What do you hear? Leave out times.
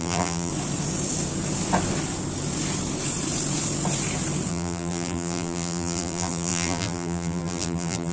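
A spatula stirring and scraping a crumbly date-and-nut mixture in a nonstick pan.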